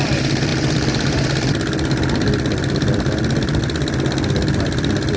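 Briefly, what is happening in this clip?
Boat engine running steadily under way, a loud, even drone with a rapid regular pulse.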